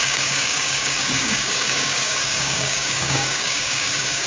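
Steady sizzling from raw chicken pieces just added to a hot aluminium pot of fried onion, whole spices and ginger-garlic paste, as the meat starts to cook.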